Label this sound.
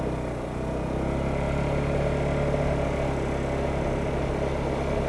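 scooter engine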